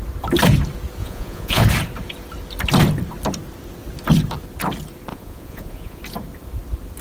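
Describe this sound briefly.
Paddle strokes in water.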